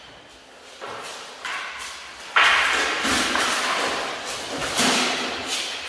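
Wooden training spears clashing and striking armour during armoured sparring: a series of sharp knocks, the loudest about two and a half seconds in and another about four and a half seconds in, each echoing in a large hall.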